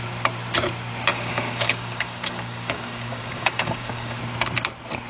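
Small screwdriver clicking and scraping against the brake light switch's retaining clip at the brake pedal as it is pried off, a string of light irregular clicks. A steady low hum runs underneath and stops near the end.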